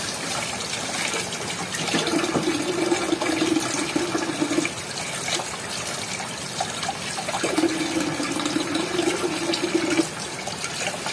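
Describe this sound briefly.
Tap water running in a steady stream into a metal basin of water, splashing as apples are rinsed under it.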